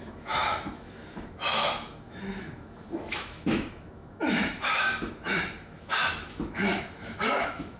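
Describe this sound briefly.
A man's heavy breathing, short hard puffs in and out: the panting of hard exertion in a burpee workout.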